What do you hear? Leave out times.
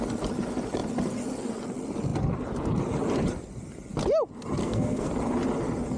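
Mountain bike descending a dirt trail: knobby tyres rolling and rattling over the ground with steady wind rush on the helmet camera.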